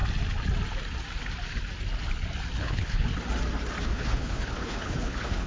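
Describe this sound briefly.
City street ambience: a steady rushing noise with a low rumble underneath.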